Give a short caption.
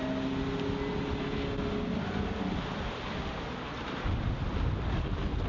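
Suzuki 140 hp four-stroke outboard on a RIB running at speed, its pitch rising and falling as the boat accelerates and turns. Heavy wind noise on the microphone and rushing water run underneath.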